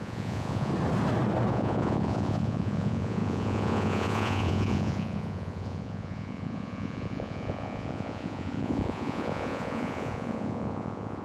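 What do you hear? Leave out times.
Road vehicles driving past on a bridge.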